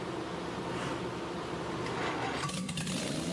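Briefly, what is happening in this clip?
Jaguar 2.4 L XK twin-cam straight-six on a test stand, starting up after a top-end rebuild.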